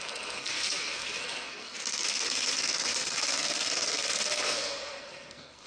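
Airsoft gun firing one long full-auto burst of about two and a half seconds, starting about two seconds in, a fast even rattle. Before it come quieter clattering and a couple of sharp clicks about a second in.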